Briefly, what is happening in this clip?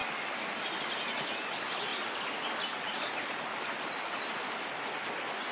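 Nature ambience.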